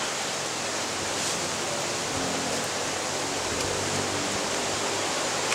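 Steady, even background hiss of outdoor ambience, with no distinct sounds standing out.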